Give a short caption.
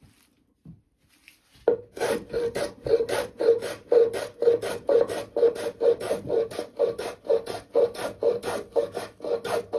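Hand scrub plane taking heavy, rapid strokes across a spruce board, each pass a short rasping scrape, repeated evenly.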